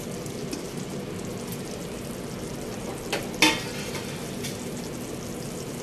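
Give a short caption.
Spatula stirring and scraping through a thick sauce simmering and sizzling in a steel wok, with clinks of the utensil against the pan.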